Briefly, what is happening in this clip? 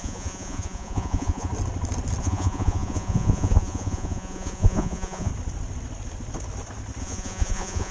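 Motorcycle engine running on a rough, muddy dirt track, recorded from the rider's onboard camera, with a few sharp knocks from the bike jolting over rocks.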